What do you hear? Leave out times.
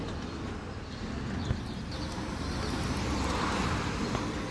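Sharp clacks of a trick scooter hitting concrete.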